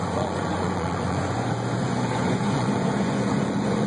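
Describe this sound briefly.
Cessna 172's piston engine and propeller heard from inside the cockpit.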